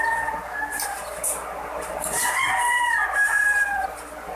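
A rooster crowing twice, the second crow starting about two seconds in, over short crunching clicks from eating.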